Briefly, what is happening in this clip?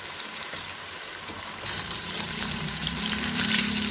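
Flour-battered chicken pieces deep-frying in a pot of hot oil.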